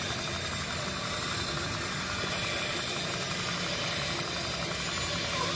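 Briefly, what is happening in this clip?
RV slide-out room being driven outward by its mechanism: a steady mechanical hum with a faint high whine over it.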